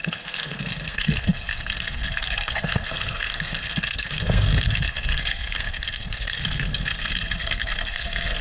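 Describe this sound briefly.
Underwater sound of a freediver going down.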